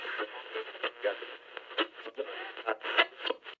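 A voice thinned to a narrow band, like an old radio or telephone, with some crackle. It cuts off abruptly just before the end.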